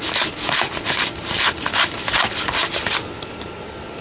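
Pro Set football trading cards being flipped through by hand, one card after another, each card giving a short cardboard flick, about three a second, stopping about three seconds in.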